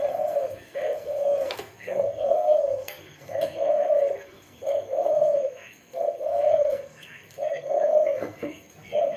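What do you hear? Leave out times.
Caged dove cooing.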